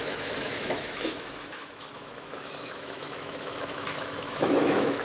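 Leek rounds sautéing in a pot with meat, onion and tomato: a steady soft sizzle, with a couple of faint clicks about a second in and a louder stretch of noise near the end.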